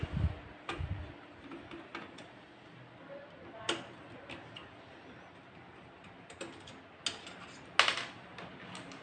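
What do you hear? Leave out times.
Screwdriver and small screws clicking and tapping against the metal frame and plastic parts of a stripped-down HP LaserJet P1102 laser printer as its circuit board is unscrewed. The clicks come singly and irregularly.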